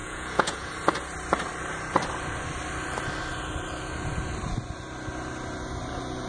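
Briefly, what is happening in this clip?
A motor running steadily with a low hum.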